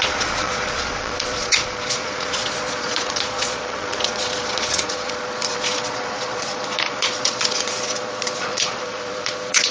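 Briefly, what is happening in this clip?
A sheet of paper being folded and creased by hand, with scattered crinkles and sharp crackles at irregular moments. A faint steady hum runs underneath.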